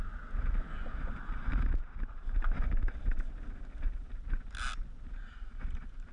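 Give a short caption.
Heavy conventional fishing reel ratcheting and clicking in irregular runs while a hooked fish pulls on the line, over a steady low rumble of wind and handling noise on the microphone.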